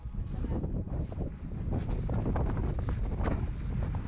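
Wind buffeting the camera's microphone: a loud, uneven low rumble that rises and falls in gusts.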